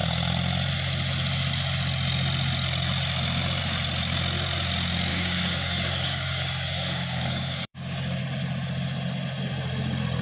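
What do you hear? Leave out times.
John Deere 5050D tractor's three-cylinder diesel engine running steadily while pulling a rotavator through a flooded paddy field.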